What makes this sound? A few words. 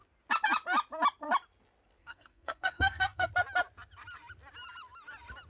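geese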